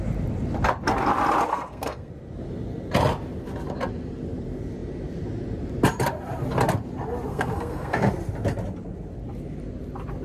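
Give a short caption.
Aluminium trailer side boards being handled by hand, with repeated irregular metallic knocks, clanks and scrapes. A steady low hum runs underneath.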